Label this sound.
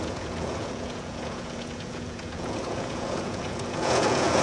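rain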